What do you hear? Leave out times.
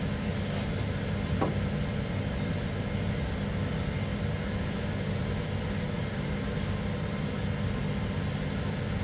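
Steady low hum of a running kitchen appliance, with a few faint clicks and soft crinkles as pastry dough is pulled from a plastic bag and handled.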